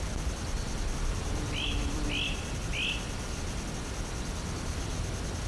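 A bird gives three short, falling chirps about one and a half seconds in, a little over half a second apart, over a steady low noise.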